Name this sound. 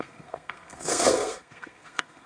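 slurping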